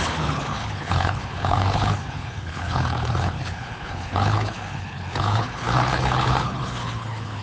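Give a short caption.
Diesel tractor engine working hard to haul a loaded trolley.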